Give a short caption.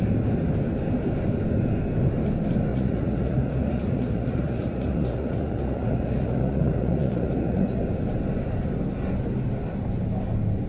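HF 11 AC tram running along the track, with wheels and rails giving a steady low rumble and scattered clicks and rattles.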